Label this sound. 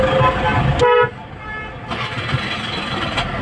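car horn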